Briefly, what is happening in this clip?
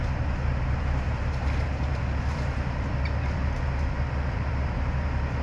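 A steady low engine drone with an even hiss over it, and a few faint knocks now and then.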